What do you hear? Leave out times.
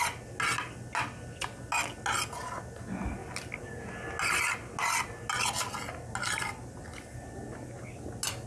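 Metal spoon clinking and scraping against a ceramic plate and a bowl while eating: a run of sharp, irregular clicks with short pauses.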